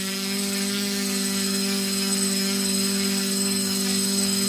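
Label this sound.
drone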